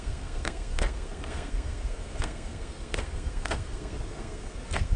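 Fishing rod and reel giving scattered sharp clicks, about seven, while a musky twitchbait is jerked back through the water, over a steady low rumble of wind on the microphone.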